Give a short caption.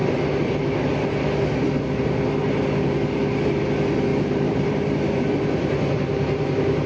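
Inside a moving KRD diesel railcar commuter train: the diesel engine drones steadily over the rumble of the wheels on the rails.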